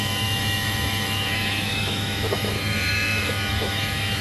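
WMARK NG-222 cordless hair clipper running with a steady buzz, left on to check whether its blade heats up.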